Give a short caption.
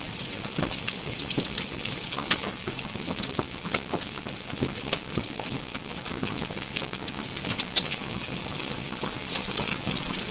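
Hail mixed with heavy rain, heard from behind a window pane: a steady hiss of rain with many sharp, irregular clicks of hailstones striking.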